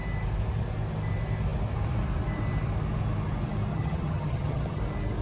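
The cab of a 1989 Suzuki Carry kei truck at highway speed: the 550cc supercharged engine and road noise drone steadily, while the speed-alarm chime sounds short high beeps every second or so, the warning that the truck is over the speed limit it is set for.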